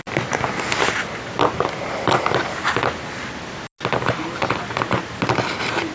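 Light, scattered clicks and taps of plastic Littlest Pet Shop figurines being handled and set down on a hard surface. There is a brief drop to silence about three and a half seconds in.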